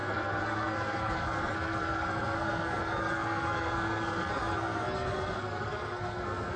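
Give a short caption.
Benelli Leoncino 250's single-cylinder engine running steadily at cruising speed, heard from the handlebars with road and wind noise.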